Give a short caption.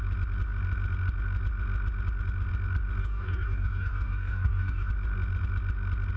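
Racing kart engines idling with a loud, fast low throb, close to the onboard camera.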